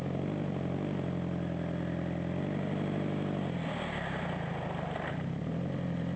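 Toyota Prius hybrid synergy drive's 1.5-litre four-cylinder petrol engine running steadily at a raised speed, having just been started by pressing the accelerator. About three and a half seconds in it dips briefly and picks up again.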